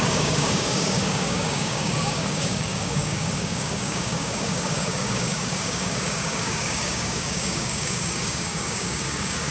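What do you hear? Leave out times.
Steady outdoor background noise.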